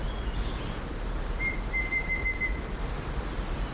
水上巷, Puli Township - In the morning
In the morning, Chicken sounds, Chirp
26 March 2016, ~06:00